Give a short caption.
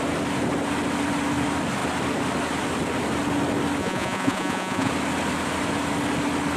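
Boat engine running steadily under way.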